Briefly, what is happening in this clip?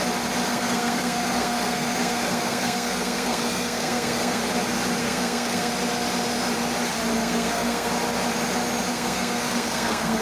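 Small engine-driven forage chopper running at high speed with a steady whine.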